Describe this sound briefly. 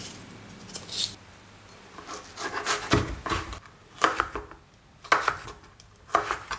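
Chef's knife cutting plums.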